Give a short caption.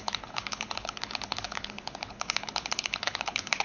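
Mechanical keyboard with custom cast resin keycaps being typed on.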